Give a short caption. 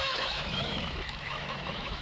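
Small electric RC car being driven, its motor whining up and down in pitch with the throttle.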